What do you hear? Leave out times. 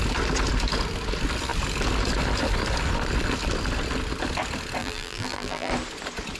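Mountain bike riding down a dirt trail: tyres rolling over the ground, and the bike rattling with many sharp knocks, over a low wind rumble on the microphone.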